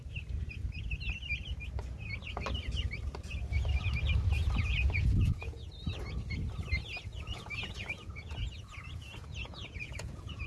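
A flock of young chickens peeping and chirping at a feeding trough: many short, high calls overlapping in quick succession throughout, over a low rumble that swells in the middle.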